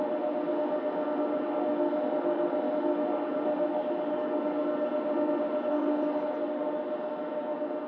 Wind Power Plants Recordings in Coppenbrügge.
ZOOM H4n PRO Recorder
Shotgun Microphone